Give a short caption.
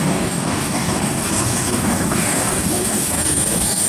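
NGG16 Garratt narrow-gauge steam locomotive and its carriages rolling in along the rails, growing steadily louder as they approach.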